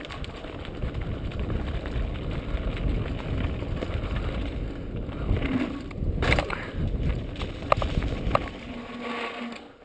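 Mountain bike rolling fast down a dirt trail, picked up by a camera on the handlebars: steady rumble of the tyres over the ground and rattling of the bike, with a few sharp knocks between about six and nine seconds in. The noise drops away suddenly at the end.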